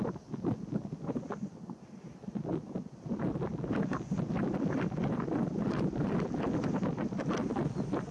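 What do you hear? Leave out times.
Wind buffeting the camera's microphone.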